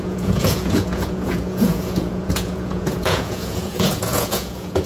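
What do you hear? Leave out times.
A cardboard shipping box being worked open by hand: irregular clicks, scrapes and crinkles at its top flaps and tape.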